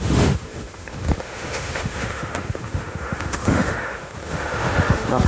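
Footsteps and clothing brushing through tall grass and bush, in uneven rustles, with quiet voices and a spoken line near the end.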